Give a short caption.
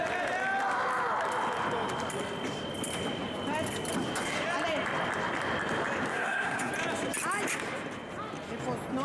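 Fencing hall ambience: voices and the fencers' footwork on the piste while they reset between touches.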